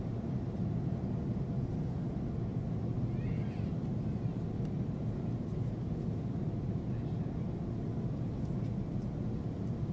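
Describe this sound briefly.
Steady low rumble of an airliner's jet engines and rushing air, heard from inside the passenger cabin while the plane descends on its approach to land.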